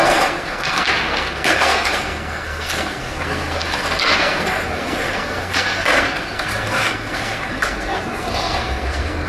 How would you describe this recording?
Skaters on the plaza by Macba Museum, Binaural recording, DPA mics.